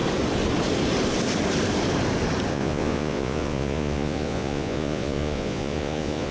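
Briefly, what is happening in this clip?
Surf washing in over the sand as a steady rush, with wind buffeting the microphone.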